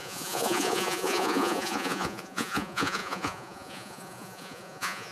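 Chopped pumpkin and papaya pieces tumbling from a bowl into a big aluminium pot of water, splashing and clattering for about three and a half seconds, followed by a few light knocks.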